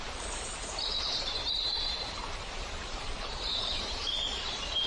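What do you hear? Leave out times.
Several birds chirping and calling in short, scattered phrases over a steady rushing hiss and low rumble of outdoor background noise.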